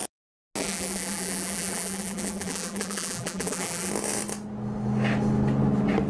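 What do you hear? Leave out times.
Arc welding on a steel frame: a steady crackling sizzle over a constant low hum.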